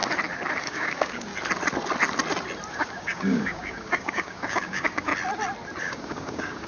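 Mallard ducks quacking now and then, among many short clicks.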